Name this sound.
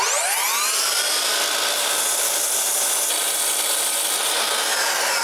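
miter saw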